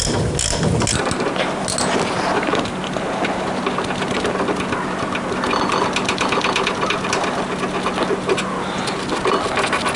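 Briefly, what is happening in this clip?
Ratchet with a 17 mm socket loosening a brake caliper bracket bolt.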